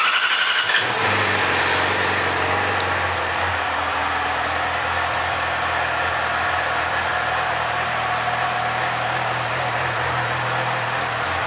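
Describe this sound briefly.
2017 Yamaha YZF-R6's 599 cc inline-four started cold from the key. After a faint hum stops.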